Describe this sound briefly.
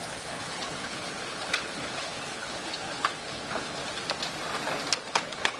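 Heavy rain mixed with small hail: a steady hiss of rain with frequent, irregular sharp ticks of hailstones striking.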